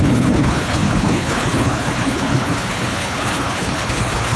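Steady rush of heavy rain and fast-flowing floodwater, with a low rumble in the first half second.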